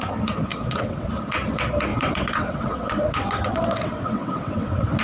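Irregular light clicks and taps, a few in quick succession at a time, over a faint steady hum.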